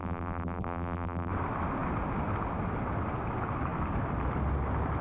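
Steady outdoor background noise: a hum of distant city traffic with low wind rumble on the microphone and a few faint ticks.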